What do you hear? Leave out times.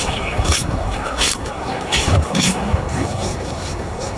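Knife cutting through the thick skin and flesh of a large whole fish, a run of short rasping scrapes.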